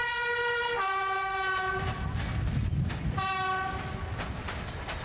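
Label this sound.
diesel locomotive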